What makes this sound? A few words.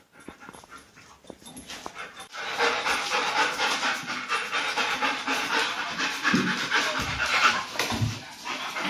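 dog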